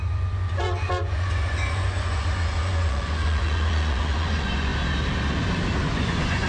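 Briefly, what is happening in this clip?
Freight train passing close by, led by Union Pacific diesel locomotives.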